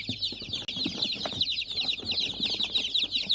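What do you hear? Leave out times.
A large brood of day-old chicks peeping all at once: a dense, unbroken chorus of high cheeps, with soft scuffling and knocks underneath.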